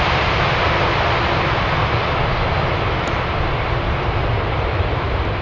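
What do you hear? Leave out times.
Boeing 747-400's four General Electric CF6 turbofans running during the landing rollout, a loud, broad jet rumble with a faint steady hum, slowly fading as the airliner slows down the runway.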